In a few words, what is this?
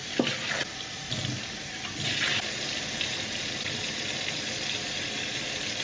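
running water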